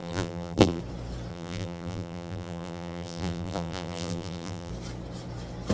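Cardboard shipping boxes being handled and shifted, with a few sharp knocks, the loudest about a second in, over the steady hum of aquarium pumps and filters.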